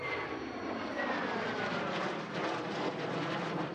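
MiG-29 Fulcrum's twin Klimov RD-33 turbofan engines as the fighter flies past, a loud jet roar with a high whine that slowly falls in pitch. The roar thickens in the low end from about half a second in.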